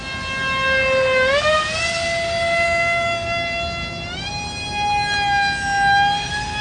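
Motor and propeller of a scratch-built SB16 foam RC airplane in flight, a steady high whine that steps up in pitch about a second in and again a few seconds later, then starts to drop near the end.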